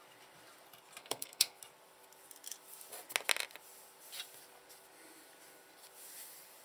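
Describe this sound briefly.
Hand screwdriver undoing small screws from a satellite receiver's sheet-metal chassis: scattered metallic clicks and scrapes, with loose screws clinking down onto a stone worktop.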